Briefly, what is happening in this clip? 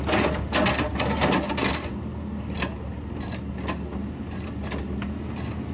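Sany SY95C excavator's diesel engine running steadily while its hydraulics work the boom and blade.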